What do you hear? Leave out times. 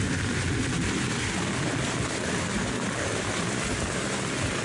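Very heavy rain pouring down steadily.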